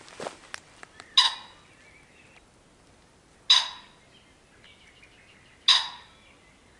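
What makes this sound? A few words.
pheasant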